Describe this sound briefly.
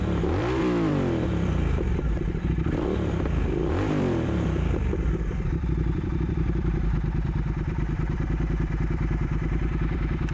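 Motorcycle engine with an aftermarket exhaust muffler idling steadily.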